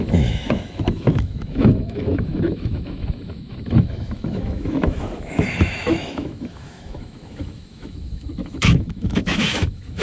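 Irregular knocks, clicks and scuffs of handling in a plastic fishing kayak as a northern pike, held in a plastic lip grip, is laid on a measuring board, with a couple of louder scuffs near the end.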